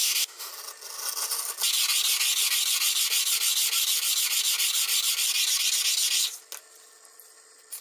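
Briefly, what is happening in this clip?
120-grit sandpaper rubbed by hand over the flat of a steel deba knife blade, taking off rust.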